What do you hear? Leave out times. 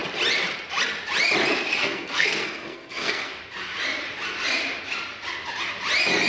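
Radio-controlled monster truck driven hard on a concrete floor. Its motor whine rises and falls again and again as the throttle is worked, with tyre squeal and short knocks as it hits the ramps and lands.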